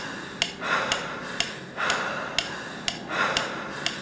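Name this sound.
percussive beat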